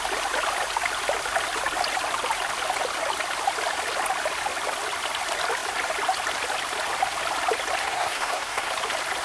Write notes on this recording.
The sound of the stream, Zoom H2n MS+XY +Spatial audio